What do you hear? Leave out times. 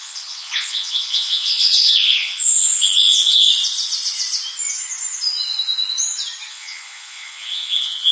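Oriole nestlings begging at the nest.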